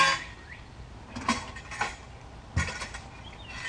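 Metal handrails being handled and set down: a loud ringing metallic clang at the start, then a few lighter knocks and clinks.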